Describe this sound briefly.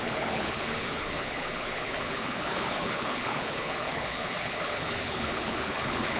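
A click.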